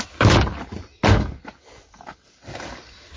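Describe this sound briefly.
Thumps and knocks of a garden storage shed's doors being handled and shut, four loud hits among smaller clicks.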